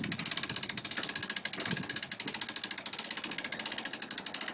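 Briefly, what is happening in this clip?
Hand-cranked trailer winch ratcheting steadily, a rapid run of clicks as it winds in the strap and hauls a jet ski up the trailer's rollers.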